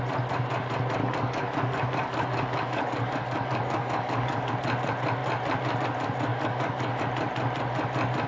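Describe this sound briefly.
Domestic sewing machine stitching steadily at a fast, even rhythm while free-motion quilting, with the feed dogs dropped and a free-motion quilting foot fitted.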